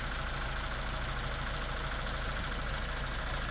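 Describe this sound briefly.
Kubota L6060 tractor's four-cylinder diesel engine idling steadily.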